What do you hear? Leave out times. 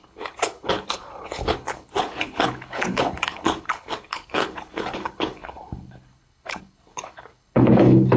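Close-miked chewing and crunching of pork ribs in gravy.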